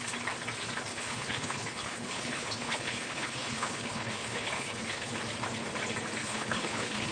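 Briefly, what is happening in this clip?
Battered food frying in a pan of hot oil: a steady sizzle full of small crackles and pops, growing slightly louder as it goes.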